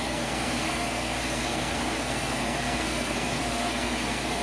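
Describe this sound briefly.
Sawmill's saw machine running steadily, a constant mechanical drone with steady tones over a noisy hiss, while a timber plank is fed along its carriage table.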